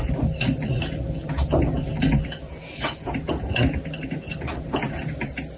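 Bosch front-loading washing machine in its wash cycle: faint, irregular clicks and knocks as the laundry tumbles in the turning drum, over a low rumble, trailing off near the end.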